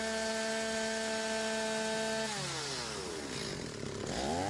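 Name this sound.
chainsaw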